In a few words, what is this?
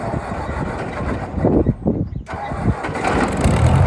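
baler engine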